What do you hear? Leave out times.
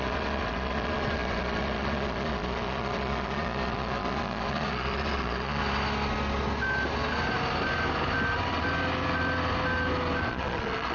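John Deere 750L crawler dozer's diesel engine running steadily under load as it digs at a mesquite stump.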